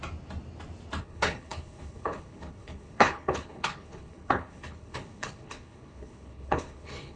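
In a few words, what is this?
kitchen utensils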